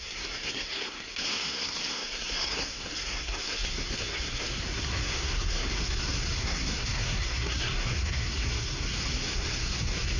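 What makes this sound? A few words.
wind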